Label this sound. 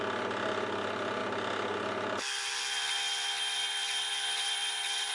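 power tool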